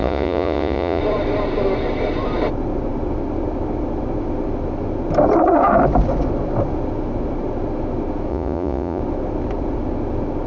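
A person growling "grrrr" once, about halfway through, over the steady hum of a stationary car's engine heard from inside the cabin. A faint high whine in the background cuts off about three seconds in.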